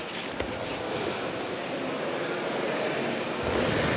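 A body thrown onto a judo-style mat lands with a thud about half a second in. Under it runs a steady rushing noise that grows slowly louder.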